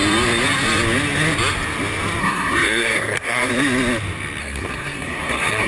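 2013 KTM 250 SX two-stroke motocross engine revving up and down as the rider works the throttle, heard from the rider's helmet. A sharp knock about three and a half seconds in, then the engine eases off for a second or so before pulling hard again.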